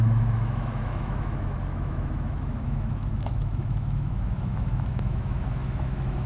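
Steady low engine drone and road noise from a moving car, with a few faint clicks.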